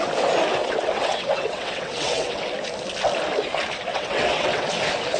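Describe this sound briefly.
Shallow water splashing and trickling at the edge of a waterhole as elephants step about in it, in irregular short sloshes.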